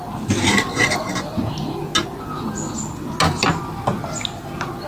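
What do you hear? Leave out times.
Metal serving spoon clinking and scraping against a ceramic plate of curry, in a handful of separate knocks and scrapes.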